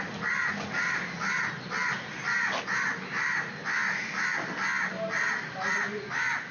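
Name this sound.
crow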